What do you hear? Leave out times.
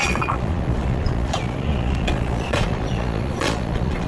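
Camp cooking gear being handled and set out.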